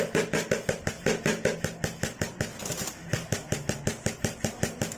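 A plastic basin of rice being knocked in a fast, even rhythm, about five or six knocks a second, stopping near the end. The knocking shakes the fine weevil dust down to one side so the rice can be separated from it.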